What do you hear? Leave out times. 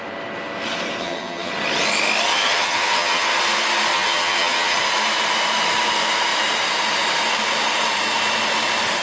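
Bosch electric drill spinning up and running in three bursts, its motor whine falling away after each as it winds down.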